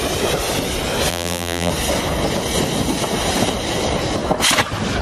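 Fireworks going off: one loud bang near the end, then a quick run of sharper cracks, over a steady rushing noise.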